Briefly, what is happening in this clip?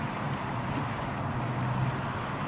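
Traxxas TRX-4 Sport RC rock crawler's electric motor and geared drivetrain running steadily under load as it crawls up a boulder through shallow water, with a low steady hum.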